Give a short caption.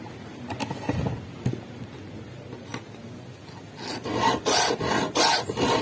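Round file rasping across the cutters of a chainsaw chain in quick, repeated strokes: the chain teeth being hand-sharpened.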